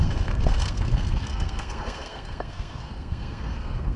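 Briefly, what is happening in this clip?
Wind buffeting the microphone of a helmet-mounted action camera during a fast downhill mountain-bike descent.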